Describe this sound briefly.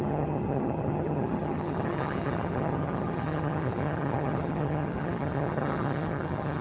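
Boeing 737-800's CFM56-7B turbofan engines running at takeoff power through the takeoff roll: a loud, steady jet rush.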